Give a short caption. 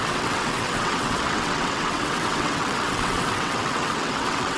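Small mountain brook running over rocks: a steady rush of moving water.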